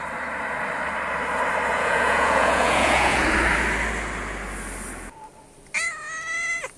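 A car passing by on the road: tyre and engine noise swells to a peak and then cuts off abruptly. About a second later comes a short, high-pitched cry.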